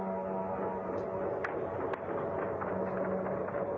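Air-raid siren sounding a steady, held tone, loud, with a few sharp cracks between about one and two seconds in.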